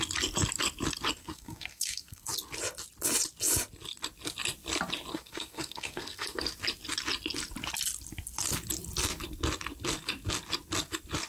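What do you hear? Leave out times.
Close-miked mouth sounds of chewing and crunching spicy hot-pot ingredients: vegetables, greens and meat from malatang and malaxiangguo.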